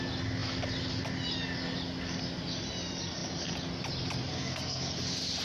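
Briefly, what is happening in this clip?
Kittens mewing in short, high, falling calls, several times over a steady low hum and background noise.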